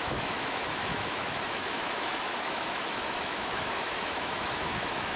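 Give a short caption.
Shallow rocky stream flowing over and around boulders, a steady, unbroken rush of water.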